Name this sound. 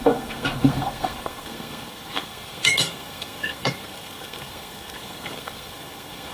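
cookware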